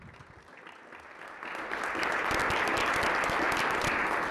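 Legislators applauding in an assembly chamber, the clapping building up over the first two seconds and then holding steady.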